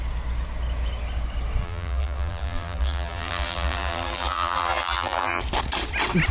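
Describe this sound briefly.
A hobby-grade RC buggy with a high-kv brushless motor at full speed.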